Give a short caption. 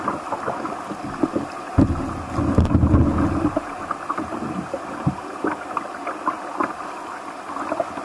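Small stream rapids rushing and gurgling over rocks in a steady wash of water noise.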